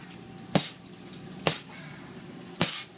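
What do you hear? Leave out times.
Hammer blows on a shattered pane of impact-rated laminated glass.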